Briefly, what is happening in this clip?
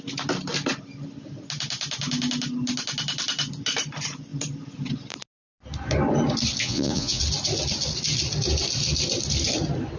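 A paintbrush sweeping crushed chicken bone on a concrete floor, with scattered scratches and small clicks.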